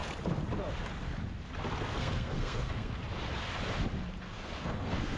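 Wind buffeting the microphone on a boat at sea, over a steady rush of sea water and waves.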